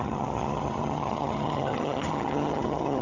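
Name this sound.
background noise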